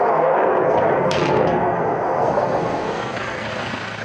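Rocket motor of a launched missile: a steady rushing noise that slowly fades as the missile climbs away.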